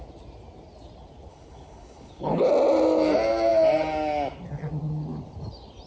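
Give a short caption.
Zwartbles sheep bleating.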